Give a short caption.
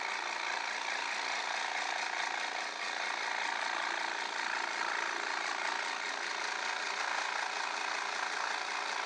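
Benchtop scroll saw running, its reciprocating blade cutting through a sheet of plywood as it is fed along a curved outline.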